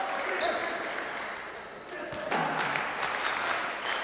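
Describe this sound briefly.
Basketball bouncing on a hardwood court during play.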